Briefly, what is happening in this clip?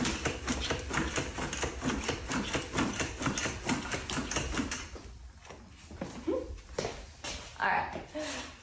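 Begode T4 electric unicycle's suspension being bounced under a rider: a few separate knocks.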